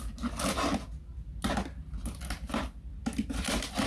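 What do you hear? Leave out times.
Box cutter slicing the packing tape on a cardboard shipping box, a series of short, uneven scratchy strokes with pauses between them.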